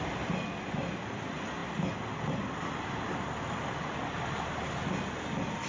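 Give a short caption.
Red KiHa 40-series diesel railcars running past and pulling away along the track, with a steady rumble of engine and wheels.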